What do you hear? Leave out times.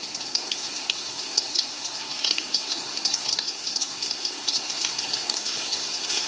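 Sliced ginger sizzling in hot oil in a metal pot, a steady frying hiss with dense crackling pops.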